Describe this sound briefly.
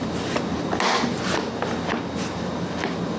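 Irregular light clicks and knocks as the plastic engine cover is fitted back over a Kohler 149cc lawn mower engine by hand.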